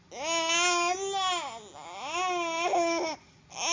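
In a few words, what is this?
baby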